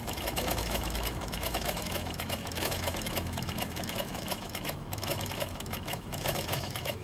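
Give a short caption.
Black straight-stitch sewing machine stitching a test seam at a fast, steady clatter.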